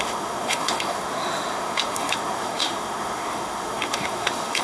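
D-cell batteries being pressed one by one into a sprayer's plastic battery tray: a handful of sharp separate clicks, the loudest nearly three seconds in, over a steady background hiss.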